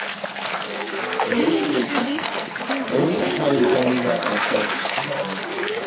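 Indistinct voices of several people talking, none of the words clear, over a steady background hiss.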